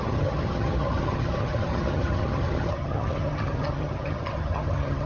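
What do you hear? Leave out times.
GE B23-7 diesel locomotive of a work train running with a steady low engine rumble that slowly fades.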